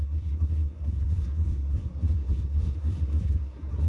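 Truck engine running at low speed, idling and creeping, with a steady low rumble as the truck is backed up a little.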